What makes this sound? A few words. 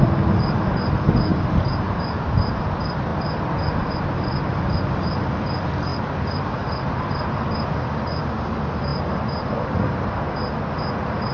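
cricket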